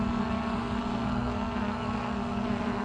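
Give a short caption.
Hubsan X4 Pro H109S quadcopter's motors and propellers whining steadily as it hovers, heard from its own onboard camera.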